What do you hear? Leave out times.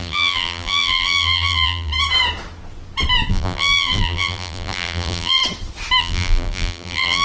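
A dog chewing a squeaky toy: rapid runs of short, high-pitched squeaks in four bursts.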